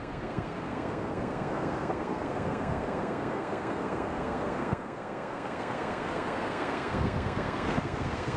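Ocean surf washing steadily, with wind buffeting the microphone and low rumbling gusts late on.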